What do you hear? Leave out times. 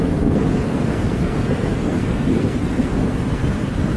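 Steady heavy rain with rolling thunder.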